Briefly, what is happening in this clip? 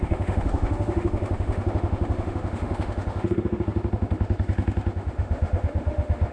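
A motorcycle engine idling, its exhaust beating in a quick, even rhythm.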